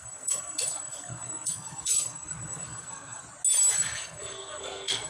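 Hand tools clinking and tapping against metal scooter engine parts: about six sharp metallic clinks, the loudest about three and a half seconds in with a short ring.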